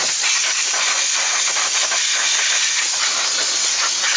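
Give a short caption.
Compressed-air blow gun blasting air into a gummed tape dispenser's solenoid area to clear out tape dust.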